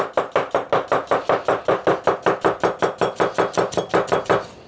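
A broad-bladed kitchen knife slicing an onion thinly on a wooden cutting board: fast, even knocks of the blade on the board, about seven a second, with a short pause near the end.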